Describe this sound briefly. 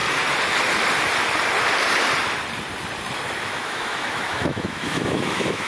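Small waves washing in over the sand at the water's edge.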